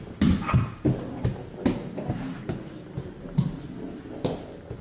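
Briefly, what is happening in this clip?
A crawling baby's hands slapping on a laminate floor.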